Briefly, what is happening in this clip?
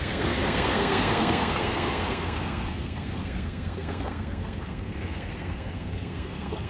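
Shallow surf washing up on a beach, with wind buffeting the microphone. Several louder rushes of water rise and fall.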